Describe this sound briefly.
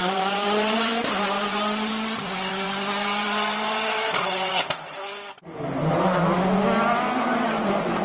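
Hyundai i20 WRC rally car's turbocharged four-cylinder engine revving hard through a hairpin, its pitch dropping and climbing again and again through the gear changes.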